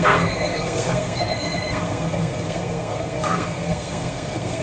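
Steady commercial-kitchen noise from a gas wok burner, with a faint high whine held throughout and a few short metallic squeaks.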